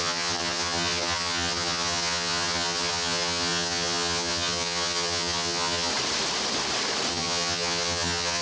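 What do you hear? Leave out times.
Shallow rocky creek running steadily over small rapids, a constant rushing of water.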